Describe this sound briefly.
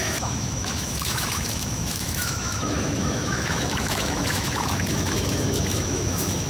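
Steady pondside outdoor background: a constant high-pitched insect drone over a low steady rumble.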